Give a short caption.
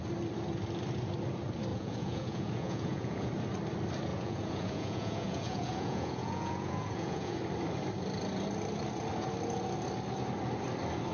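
Auto-rickshaw engine running steadily, heard from the passenger seat over road noise.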